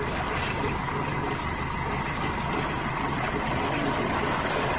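A single splash as a jaguar seizes a caiman in a river, followed by a steady wash of water noise with a faint steady hum under it.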